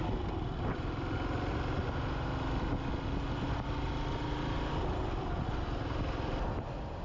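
Yamaha SR400's air-cooled single-cylinder four-stroke engine running steadily under way as the motorcycle rides up an expressway on-ramp.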